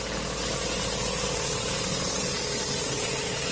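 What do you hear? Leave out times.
Pressure washer engine running steadily under the even hiss of a spinning rotary surface cleaner spraying high-pressure water onto concrete.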